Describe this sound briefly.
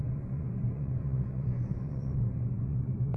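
Steady low rumble of a car driving on a paved road, heard from inside the cabin.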